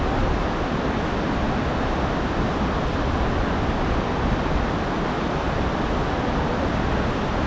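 Snoqualmie Falls and the river rapids below it: a steady, even rush of falling and running water.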